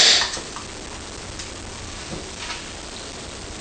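Aluminium beer can opened by its pull tab: a short, loud hiss of escaping carbonation right at the start, then only faint handling ticks.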